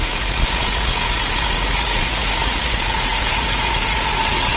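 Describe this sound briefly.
Parkside PDSSA 20-Li A1 cordless impact driver hammering steadily under heavy load as it drives a long 8 mm hex-head screw into a wooden beam.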